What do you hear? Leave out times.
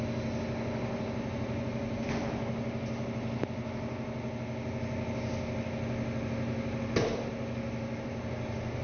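uPVC doors and sliding windows being opened and shut.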